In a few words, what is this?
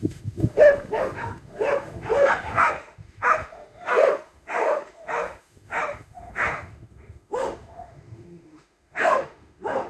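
dog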